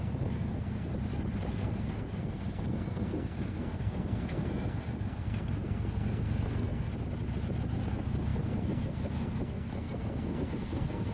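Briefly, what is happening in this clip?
Motorcycle engine running at road speed, with wind rushing over the microphone.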